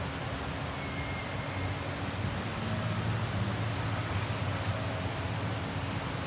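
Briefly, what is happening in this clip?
Muddy floodwater rushing along a street in a fast, heavy torrent: a steady, dense noise of churning water.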